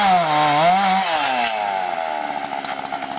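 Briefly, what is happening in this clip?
Jonsered two-stroke chainsaw cutting through a pile of boards at high throttle, its engine pitch wavering down and back up as the chain bites into the wood.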